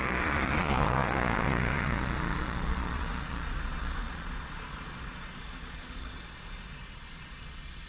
水璉村, Shoufeng Township - Cicadas sound
Cicadas sound, Traffic Sound, Birdsong, Very hot days
Shoufeng Township, 花東海岸公路, 28 August 2014, 17:24